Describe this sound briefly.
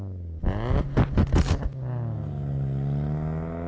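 Perodua Myvi Gen3's four-cylinder engine through a Max Racing R500-MY aftermarket muffler (with a 4-1 stainless extractor and intake upgrade), revved in several quick blips.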